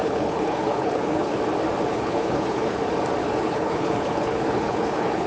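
A small motor running with a steady hum and a faint steady whine above it.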